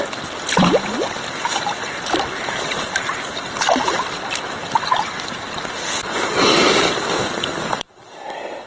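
Wooden pole paddle dipping into river water, each stroke splashing and dripping, about three seconds apart, with trickling water between. The sound drops off abruptly near the end.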